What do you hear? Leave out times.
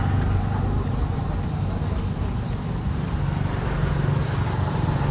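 Street traffic: the steady hum of passing motor vehicles' engines.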